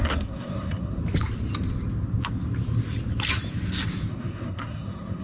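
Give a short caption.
Sharp clicks and knocks of fishing tackle being handled.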